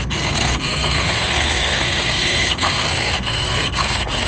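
Tiny stock brushed motor and drivetrain of an SCX24 Chevy crawler whining steadily while it inches over gravel towing a loaded trailer. The sound drops out briefly several times as the throttle eases off.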